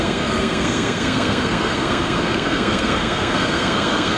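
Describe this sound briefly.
Kawasaki R211A subway train moving through an underground station: steady steel-wheel rumble on the rails.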